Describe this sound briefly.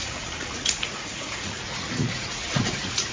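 Red king crab pieces sizzling on a hot wire grill, with scattered clicks and knocks from tongs and kitchen scissors working the shell and grill.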